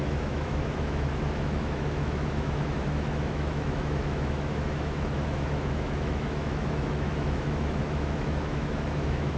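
Electric fan running steadily: an even rush of moving air over a low, constant motor hum.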